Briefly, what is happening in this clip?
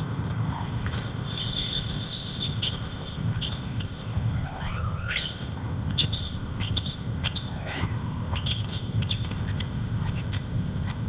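Young long-tailed macaque squealing.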